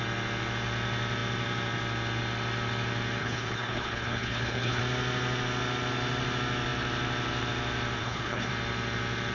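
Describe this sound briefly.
Paramotor engine and propeller running steadily in flight.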